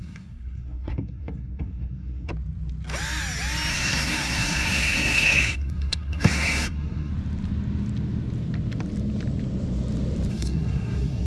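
Cordless drill/driver running for about two and a half seconds as it drives a screw into the wooden wall boards, then a short second burst. A steady low rumble sits underneath throughout.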